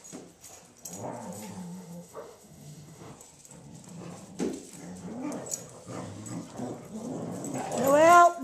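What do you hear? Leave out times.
Several dogs play-fighting, with a few sharp barks and a near-continuous mix of rough play vocalizations between them.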